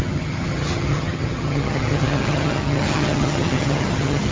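Low rumble of passing traffic and wind buffeting the phone's microphone.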